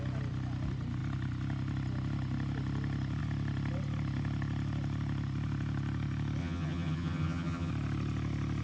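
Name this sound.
motorcycle engine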